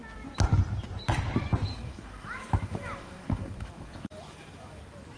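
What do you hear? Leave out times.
A football being kicked and bouncing on an artificial-turf pitch, heard as a series of sharp thuds.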